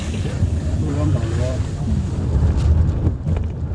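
Steady low rumble of a car driving along a road, with wind buffeting the microphone and faint voices underneath.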